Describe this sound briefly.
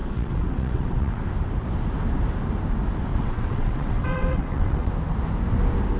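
Motor traffic on a wet road, heard from a moving bicycle.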